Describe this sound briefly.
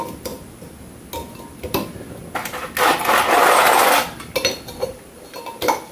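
Bronze cutoff pieces clinking against each other and against a metal tray as they are picked out and dropped into a crucible. Scattered single clinks, with a few short rattling clusters.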